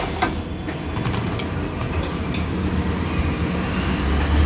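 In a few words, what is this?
spoon and pot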